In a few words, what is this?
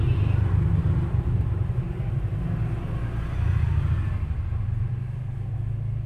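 rumble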